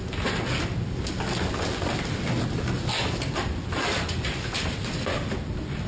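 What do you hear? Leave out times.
Hands pressing and rubbing tape onto the seams of EPS foam insulation board, making scattered light knocks, rubs and rustles.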